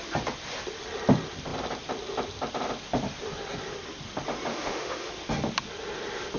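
N gauge model train running on the layout: a faint low hum from the locomotive's motor, broken by scattered irregular clicks and knocks of the wheels over rail joints and points.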